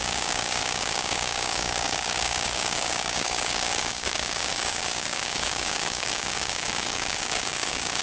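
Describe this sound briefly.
Steady hiss and crackle with a faint steady tone underneath, the surface noise of an old film soundtrack.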